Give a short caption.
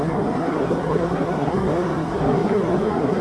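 Cabin noise of a McDonnell Douglas MD-88 airliner in cruise: a steady, even rush of airflow and its rear-mounted turbofan engines, with no changes or sudden sounds.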